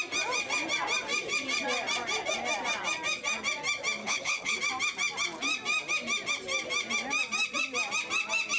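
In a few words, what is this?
falcon chick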